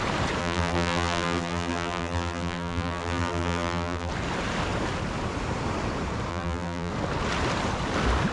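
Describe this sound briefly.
Ocean surf washing and churning around the waterline among rocks, close to the microphone, surging louder several times, with wind buffeting the microphone.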